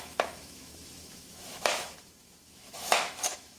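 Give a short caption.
Kitchen knife slicing a raw carrot into half-moon slices, each cut ending in a sharp knock of the blade on the board, in uneven runs of two or three cuts.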